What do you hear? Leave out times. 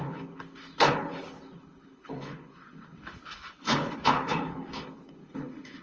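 Metal striking a welded steel tube frame, several separate clangs that each ring and die away.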